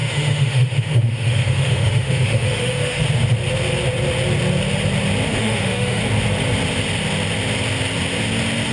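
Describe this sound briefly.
A competition car's engine driven hard around a race circuit. It rises in pitch and drops back several times, with brief lulls at the gear changes, over steady wind noise.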